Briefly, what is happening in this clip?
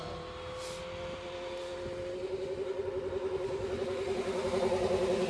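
Acceleration F1 single-seater race car's engine running at steady revs while the car spins donuts, its tone wavering as it grows louder with the car coming close.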